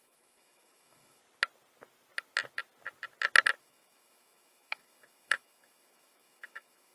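Irregular sharp clicks and knocks from a small baitcasting reel and rod as the lure is twitched and the line is cranked in. There is a quick run of about a dozen clicks in the first half, then a few scattered ones.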